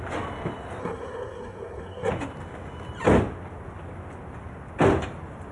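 SUV doors opening with soft latch clicks, then two doors slammed shut about two seconds apart, the first the louder.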